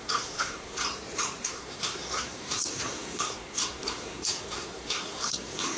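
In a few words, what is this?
ticking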